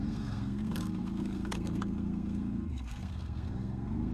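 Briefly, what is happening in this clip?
Can-Am Outlander 1000's V-twin engine running under way.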